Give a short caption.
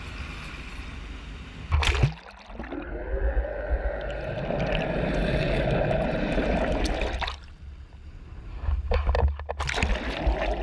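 Sea water rushing and gurgling around an action camera dragged underwater beside a moving fishing boat, with a steady drone underneath.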